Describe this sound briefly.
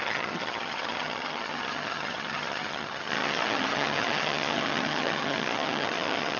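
Mercedes-Benz Unimog truck's diesel engine running under load as it crawls over snowy rocks, mixed with the rush of running water.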